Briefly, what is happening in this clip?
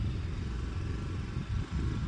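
Motorcycle on the move: engine running under a loud, uneven rush of riding noise.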